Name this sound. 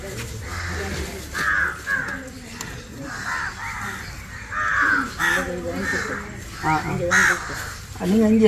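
crow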